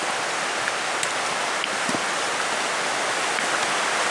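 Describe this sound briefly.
Waterfall on a mountain river.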